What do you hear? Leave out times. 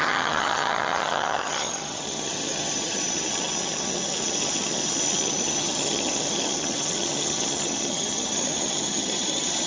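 Miniature turbine engines of large radio-controlled scale model jets: a steady high-pitched whine.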